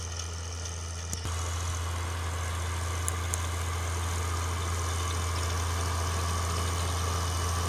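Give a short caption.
IHC 956 tractor's six-cylinder diesel engine working steadily under load as it pulls a rotary power harrow and seed drill.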